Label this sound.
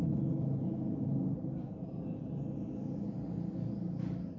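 rumble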